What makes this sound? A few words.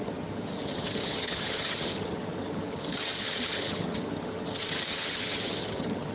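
vape coil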